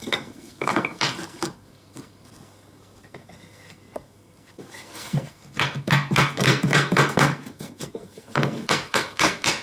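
A small hammer taps a thin wooden wedge tight between a cutting-board blank and the rails of a wooden jig, to lock the board in place. There are two quick runs of about ten light taps each, roughly six a second, after a brief clatter of wooden wedge strips being handled.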